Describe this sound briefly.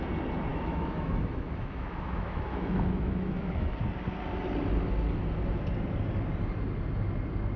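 Wind rushing over a bicycle-mounted camera with tyre noise on the pavement while riding down a street.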